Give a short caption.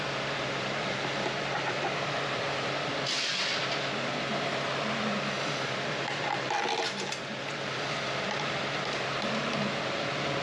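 Metal transmission parts being handled and fitted: about six short clicks and scrapes spread out over the stretch, with a steady low mechanical hum underneath.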